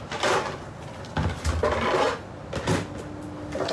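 Scattered knocks and clicks as a guillotine paper trimmer and paper are handled and set down on a craft table, the sharpest click about three seconds in.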